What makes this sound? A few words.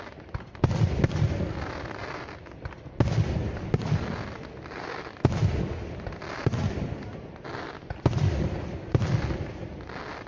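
fireworks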